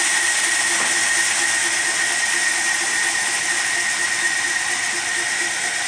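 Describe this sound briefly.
Sawmill band saw cutting lengthwise through a log: a loud, steady hiss with a high whine.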